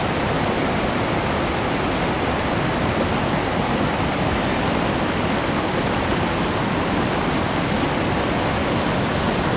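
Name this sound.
stream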